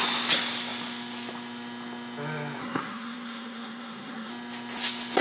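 A steady hum runs under the scene, and a tennis racket strikes the ball with a sharp crack about five seconds in, the loudest sound. Fainter knocks of play come earlier.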